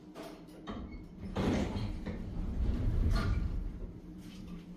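Elevator's glass sliding doors opening, with a low rumble from the door mechanism lasting about two seconds, over a steady low hum.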